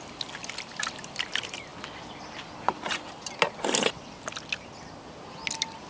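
Thick curd being spooned onto marinated chicken pieces: faint soft wet plops and scattered small clicks, the loudest plop about three and a half seconds in.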